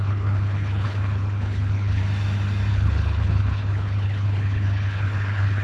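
Steady low hum with an even hiss over it, unchanging throughout: background room or equipment noise.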